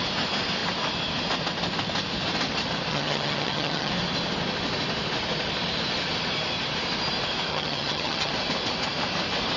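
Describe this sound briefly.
Covered hopper cars of a freight train rolling past close by: a steady loud roar of steel wheels on the rails, with clicks of wheels passing over rail joints.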